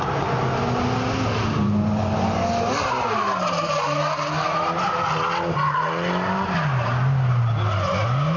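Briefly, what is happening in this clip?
Drift car's engine revving hard, its pitch rising and falling several times as the throttle is worked through a slide, with tyres squealing.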